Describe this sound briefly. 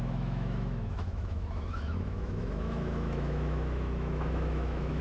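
Polaris RZR Pro XP side-by-side's engine running as it drives, its revs rising and falling several times with a steady low rumble.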